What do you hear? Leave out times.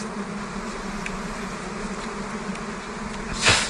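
A swarm of dwarf honey bees buzzing steadily around their exposed comb as it is disturbed. A few short sharp snips and rustles come from twigs being cut away with pruning shears.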